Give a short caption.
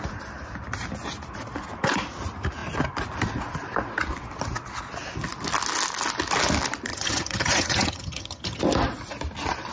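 Cardboard packaging and plastic wrapping being handled and opened: rustling, crinkling and tearing, with scattered sharp clicks.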